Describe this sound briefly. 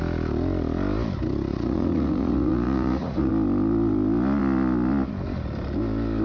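Dirt bike engine being ridden hard, its pitch rising and falling repeatedly with throttle and gear changes.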